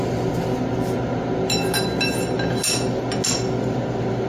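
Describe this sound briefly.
Steel pushrods clinking against the cylinder head and valve springs of a Farmall 450 engine as they are dropped one by one into the lifters: scattered sharp metal clinks.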